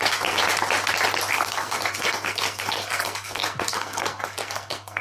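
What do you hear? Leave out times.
Applause from a crowd, many hands clapping.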